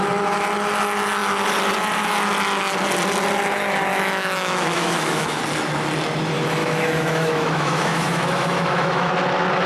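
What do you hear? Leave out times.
A pack of four-cylinder stock cars racing on a short oval track, several engines at once rising and falling in pitch as they accelerate down the straights and lift for the turns. The sound is loud and continuous.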